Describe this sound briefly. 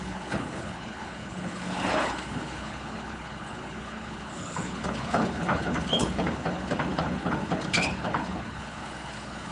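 Caterpillar 326F L excavator's diesel engine running steadily at idle.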